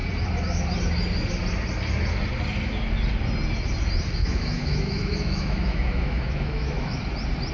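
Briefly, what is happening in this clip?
Outdoor ambience: a steady low rumble under clusters of quick, high bird chirps that come and go.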